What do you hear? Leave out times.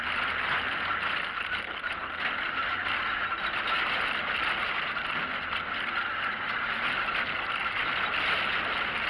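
Off-road car's engine running under hard driving on a dirt track, heard from inside the cabin, its revs rising and falling, with steady tyre and road noise.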